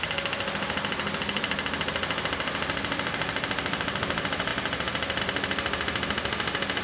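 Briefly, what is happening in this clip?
A faint rising whine.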